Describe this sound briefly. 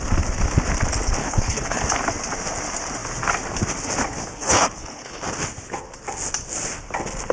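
Wind buffeting a helmet-mounted camera's microphone while riding a bicycle fast down a dirt and gravel forest trail, with tyre noise and constant rattles and knocks from the bike over the bumps.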